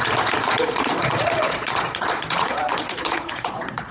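A church congregation applauding with many separate hand claps and voices calling out, the applause thinning and fading toward the end.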